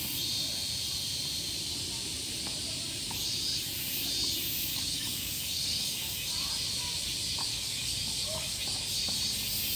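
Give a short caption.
Cicadas calling.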